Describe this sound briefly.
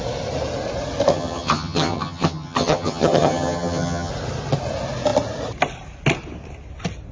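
Skateboard wheels rolling over a concrete skatepark surface with a steady roll, broken by many sharp clacks and knocks from the board.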